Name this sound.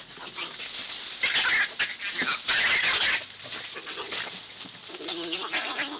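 badger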